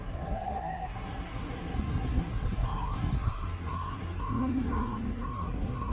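Paragliding variometer climb tone over wind rushing across the microphone. A tone glides upward just under half a second in, then from about two and a half seconds in comes a string of short beeps at a steady high pitch, about two a second, signalling lift. A steady lower tone joins about two-thirds of the way through.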